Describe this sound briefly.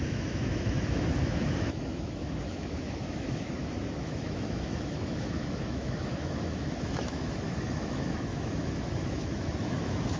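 Rough, cyclone-driven surf breaking on the shore, heard through strong wind rumbling on the microphone: a loud, steady rushing noise.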